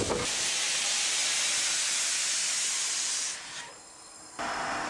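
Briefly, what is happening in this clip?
Steam locomotive venting steam: a loud, steady hiss.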